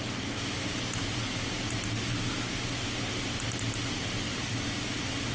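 A few faint computer mouse and keyboard clicks, single ones about a second and a half and one and a half seconds in and a quick cluster about three and a half seconds in, over a steady low room hum.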